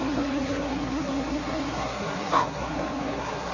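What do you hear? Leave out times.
Caterpillar E120B hydraulic excavator's diesel engine running steadily as it digs and swings.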